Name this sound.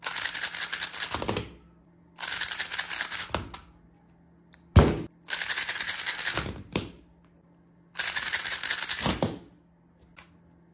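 Rubik's cube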